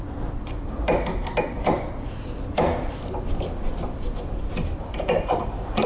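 Allen key working the bolts of a steel tow-bar lock bracket clamped under the tow-ball, giving irregular sharp metallic clicks and ticks with some rubbing as the bolts are tightened.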